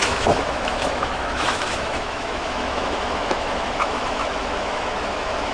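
Steady hiss of background noise with a few faint clicks and taps.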